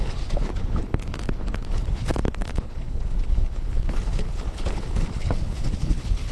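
Mountain bike rattling and knocking as it rides down a rough, wet, stony track, its tyres running through mud and over stones, with wind rumbling on the camera microphone. A louder run of knocks comes about two and a half seconds in.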